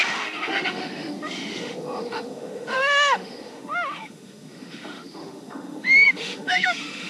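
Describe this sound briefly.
A flock of little corellas calling: many short, harsh squawks coming one after another and overlapping, some loud and close, others fainter.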